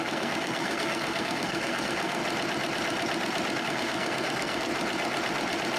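Commercial multi-needle embroidery machine running, stitching a design onto a cap: a steady, rapid mechanical clatter of the needle.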